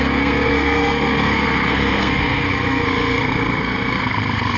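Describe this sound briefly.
ATV engine running steadily while riding a rough dirt trail, its note dipping and rising slightly with the throttle at a few points.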